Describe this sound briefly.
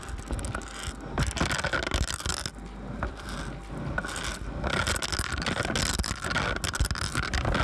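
A Shark Lift-Away vacuum's crevice tool sucks across carpet, with quick clicks and rattles of debris being pulled up the wand.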